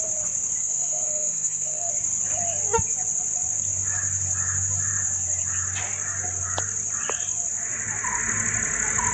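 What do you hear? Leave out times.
Steady high-pitched insect drone, with birds calling in repeated short notes.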